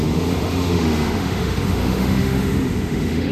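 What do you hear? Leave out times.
Small engine of a ride-on bike running at speed, its pitch rising and falling as it revs.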